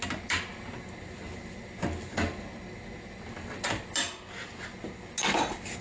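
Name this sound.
impact driver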